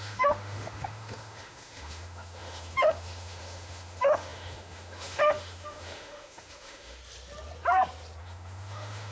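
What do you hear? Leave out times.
Beagle baying while running a rabbit.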